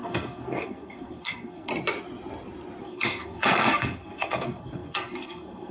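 Small wooden puzzle pieces clicking and knocking against each other and the wooden tabletop as they are handled and fitted together, with a louder clatter about halfway through.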